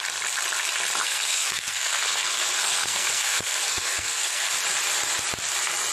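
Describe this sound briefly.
Ginger-garlic paste thinned with water hitting hot oil and fried onions in a kadhai: loud, steady sizzling, with a wooden spatula knocking against the pan now and then as it is stirred.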